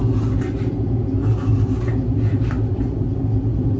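Kitchen knife slicing a green bell pepper into rings on a wooden cutting board, a few soft cuts at uneven intervals, over a steady low hum.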